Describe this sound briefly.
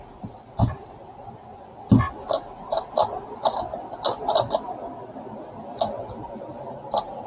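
Megaminx puzzle being turned fast by hand: bursts of rapid plastic clicks as its faces rotate.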